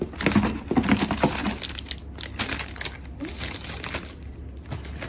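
Plastic wrapping crinkling and cardboard box flaps rustling as hands unpack a boxed steam iron, in irregular crackles and small knocks, loudest between a half and one and a half seconds in.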